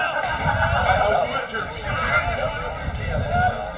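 Distant voices shouting and calling across an open football ground as players contest the ball and tackle, over a low rumble.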